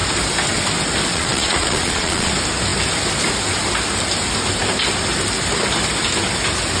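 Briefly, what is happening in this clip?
Hailstorm.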